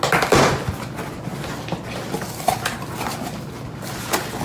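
Cardboard shipping box being opened by hand: flaps pulled back and contents handled, with a few sharp knocks in the first second, the loudest about half a second in, then quieter rustling and handling.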